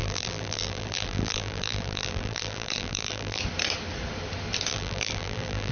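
Florida coral arrowhead preform being worked by hand with knapping tools: an uneven run of sharp little clicks, two or three a second, that stops about a second before the end. A steady low hum lies underneath.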